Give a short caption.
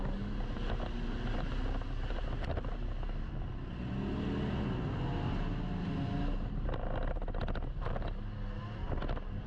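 Demolition derby car's engine running hard and revving up and down, heard from inside the stripped cabin, with many sharp bangs and knocks of the car being driven and hit.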